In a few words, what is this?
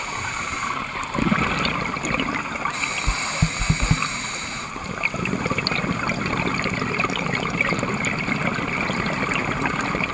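diver bubbles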